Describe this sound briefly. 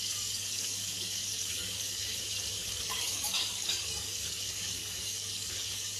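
Salmon steak sizzling in hot fat on a grill pan: a steady high hiss with a few short pops and crackles.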